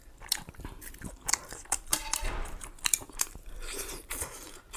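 A person chewing and biting off skewered crayfish tails close to a clip-on microphone: irregular crisp clicks and crunches as she eats.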